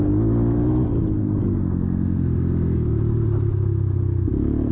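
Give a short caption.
1991 Honda XR200R's air-cooled single-cylinder four-stroke engine running while the bike is ridden, its pitch rising and falling over and over as the throttle is opened and closed.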